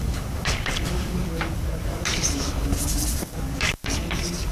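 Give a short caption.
Chalk writing on a blackboard: sharp chalk taps at irregular intervals, with a few short scratchy strokes.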